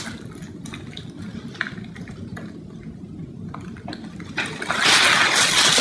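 Crumpled gift wrapping and tissue paper crinkling and rustling as a cat rummages through it: scattered light crinkles at first, then a louder, continuous rustle for the last part.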